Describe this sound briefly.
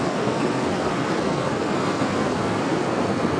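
Whitewater river rapids at 1700 cfs.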